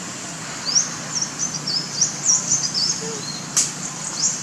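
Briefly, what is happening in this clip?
Outdoor forest ambience.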